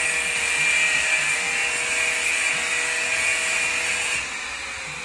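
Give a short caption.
An electric power tool's motor running with a steady whine.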